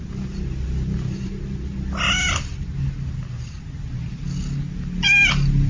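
Calico cat meowing twice: two short, high-pitched meows about three seconds apart, over a steady low rumble.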